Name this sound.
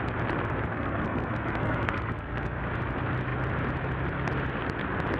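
motorcycle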